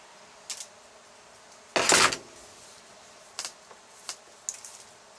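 Insulation being stripped off a copper wire with a small hand tool: a few light clicks and scrapes, and one louder, harsher scrape about one and a half seconds in that lasts about half a second.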